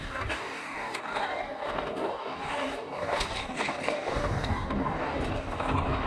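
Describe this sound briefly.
Mountain bike riding on a dirt trail, heard from a body-mounted action camera: wind rush and buffeting on the microphone, with many small knocks and rattles from the bike over the rough ground.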